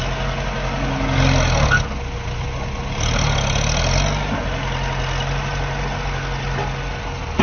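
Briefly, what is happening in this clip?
Farm tractor's diesel engine running steadily as its front blade pushes against a tree stump, with a few louder surges under load. There is one sharp knock late on.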